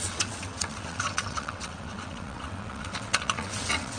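Scattered light clicks and rattles of ignition wires and their boots being handled and fitted onto a distributor cap, over a low steady rumble.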